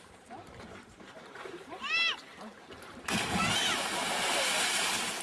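A person hitting deep lake water after a cliff jump: a short shout about one and a half seconds in, then a big splash about three seconds in, its spray noise fading over the next two seconds.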